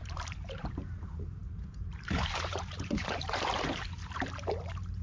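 Water splashing as a hooked flathead thrashes at the surface beside a kayak and is grabbed by hand. The splashing starts suddenly about two seconds in and lasts a couple of seconds.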